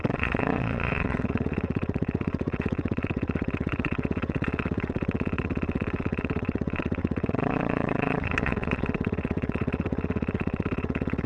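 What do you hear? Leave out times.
Suzuki DR-Z400S single-cylinder four-stroke, bored out to 440 and fitted with a full Yoshimura off-road exhaust, running hard on a dirt trail.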